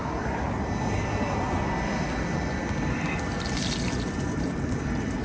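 Cooking oil being poured into a wok that is heating on a camp stove, with a steady rushing noise underneath.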